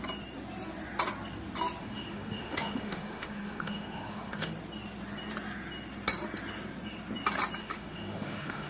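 Small wire whisk clinking and scraping against a ceramic bowl while beating eggs, in irregular sharp taps.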